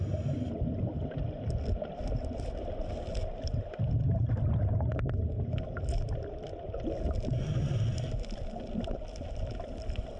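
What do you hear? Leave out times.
Underwater sound of a scuba diver breathing through a regulator.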